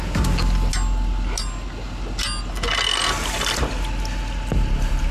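Boat trailer winch and its ratchet: several sharp metallic clicks at uneven intervals, over a steady low rumble.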